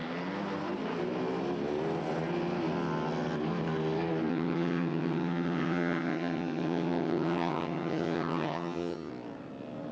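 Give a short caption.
Several dirt-bike engines running and revving, their pitch rising and falling as the bikes ride the track.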